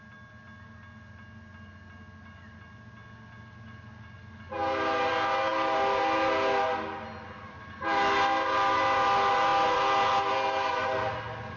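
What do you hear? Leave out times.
BNSF diesel freight locomotive horn blowing the grade-crossing signal: two long blasts, a short one.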